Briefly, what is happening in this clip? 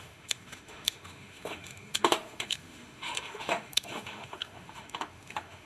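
Crisp grilled sun-dried scad crunching as it is eaten.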